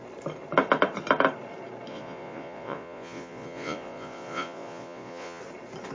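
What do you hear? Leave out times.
Tableware clinking as fried tofu slices are set out on a ceramic plate and into a glass bowl.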